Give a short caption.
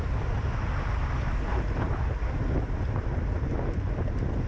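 Steady, loud wind rumble on a bicycle-mounted camera's microphone while the road bike rides at speed, with a noisy rushing haze of air and road noise above it.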